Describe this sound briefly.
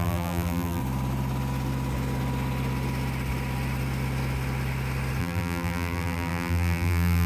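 Wisconsin W4-1770 air-cooled four-cylinder gasoline engine running steadily.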